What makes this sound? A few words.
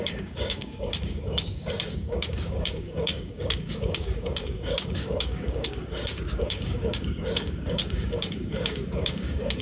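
jump rope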